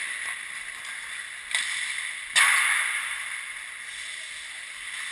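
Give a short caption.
Ice hockey play in an indoor rink: skates scraping the ice under a steady hiss.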